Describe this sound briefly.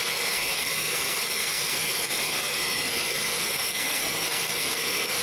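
Horizontal band sawmill running and sawing a log on its carriage: a loud, steady, high-pitched hiss that holds without change throughout.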